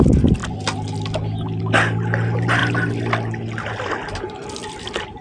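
Water trickling and dripping off a kayak paddle and around the hull, with scattered small splashes. A brief loud rush of noise opens it, and a low steady hum sounds for a few seconds before fading.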